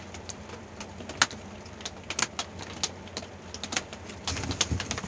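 Irregular light clicks and crinkles of a plastic package pouch being handled and turned in the hands.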